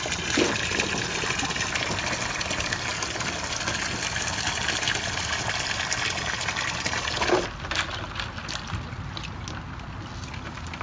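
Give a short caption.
A stream of water pouring and splashing into a plastic paddling pool, a steady gush that swells louder a couple of times.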